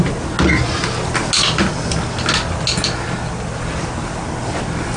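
A few short knocks and clicks: two dull thuds at the start, a sharper click about one and a half seconds in, and two smaller ticks a second or so later, then only faint room tone.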